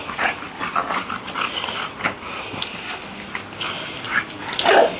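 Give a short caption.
English bulldog making small dog noises as it scrambles about on grass.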